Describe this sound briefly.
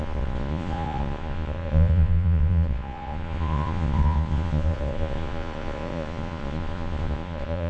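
Paragliding variometer beeping in short tones that step higher and lower in pitch, with a few tones sliding downward, over steady wind rushing on the microphone. The beep pitch follows the glider's climb and sink in the air.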